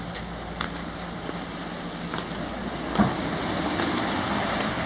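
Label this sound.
waves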